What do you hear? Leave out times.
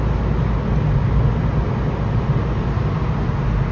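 A car being driven, with a steady low rumble of engine and road noise.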